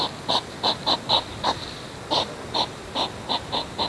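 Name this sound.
hedgehog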